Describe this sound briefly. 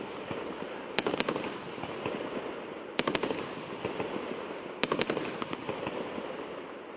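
A 96-shot, 1.2-inch fireworks cake (P7052 'Tsar-Kolokol') firing in quick succession: a steady stream of launch thumps and aerial bursts.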